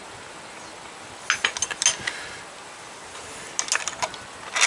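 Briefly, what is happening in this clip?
Scattered light clicks and clinks in small clusters as top-mount bushings, washers and a nut are handled and fitted on a coilover's strut shaft.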